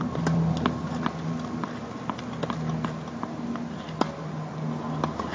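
Tennis ball bounced repeatedly on a hard court before a serve: a string of light pops about two a second, one louder about two-thirds of the way through.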